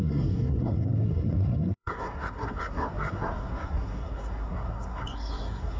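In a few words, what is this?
gull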